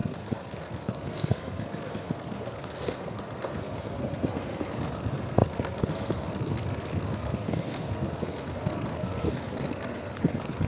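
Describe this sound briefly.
A vehicle on the move: a steady engine and road rumble, with many small knocks throughout.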